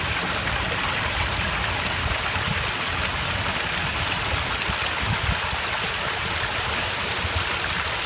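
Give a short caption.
Shallow stream of water running and splashing over rocks, a steady rush of flowing water.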